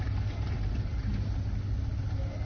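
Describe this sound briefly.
Steady low hum of a large indoor atrium's room ambience, with a faint murmur of distant voices.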